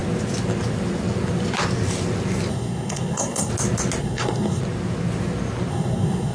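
Small plastic tube of foam beads opened and shaken out by hand: one sharp click about one and a half seconds in, then a quick run of clicks and taps a second later as the beads are tipped out onto the slime.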